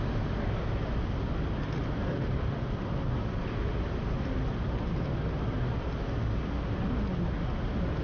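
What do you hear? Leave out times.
Ambience of a large, busy exhibition hall: a steady low hum with indistinct crowd voices mixed in.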